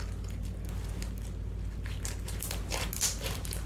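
Crinkling and crackling of something handled close to the microphone: a quiet room at first, then from about two seconds in a run of sharp, irregular crackles, loudest a little after three seconds.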